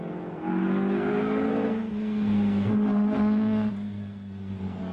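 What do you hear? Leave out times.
Ford Escort Mk1 rally car's four-cylinder engine being driven hard, its pitch climbing under acceleration and dropping through gear changes and lifts for corners, again and again.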